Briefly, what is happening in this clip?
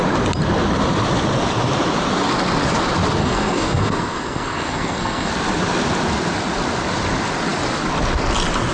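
Sea surf washing onto rocks, a steady rushing, with wind buffeting the microphone.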